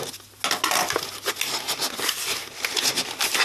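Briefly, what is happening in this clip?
A small taped cardboard box being handled and opened by hand: a string of sharp clicks, taps and scrapes on the cardboard.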